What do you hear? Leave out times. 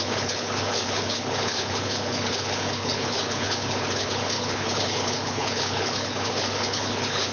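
Farm tractor engine running steadily at a constant speed, a loud even drone with no change in pace.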